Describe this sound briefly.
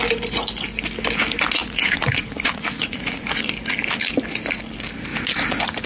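Close-miked chewing: a dense, irregular stream of crunchy, wet mouth clicks.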